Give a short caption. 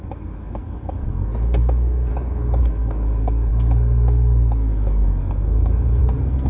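Inside a car's cabin: a steady engine and road rumble with the indicator ticking evenly.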